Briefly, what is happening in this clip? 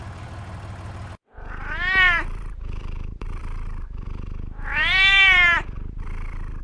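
Domestic cat meowing.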